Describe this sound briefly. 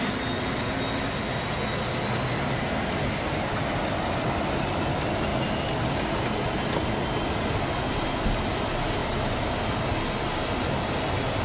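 Pilatus Porter's turboprop engine starting.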